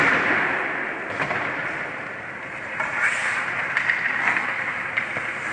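Ice hockey play in an echoing indoor rink: a sharp crack right at the start that rings out, then skate blades scraping the ice and a couple of lighter stick or puck clacks.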